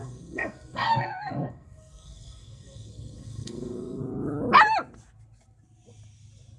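A frightened puppy barking at a stranger: a few short high barks about half a second in, then a low growl that rises into one loud bark about four and a half seconds in.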